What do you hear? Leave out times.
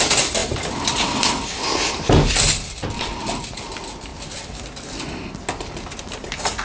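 Steel tape measure being pulled out and handled along a fabric-sleeved USB cable: scattered metallic clicks, rattles and rustling.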